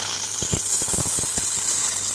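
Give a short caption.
MIG welding arc on steel.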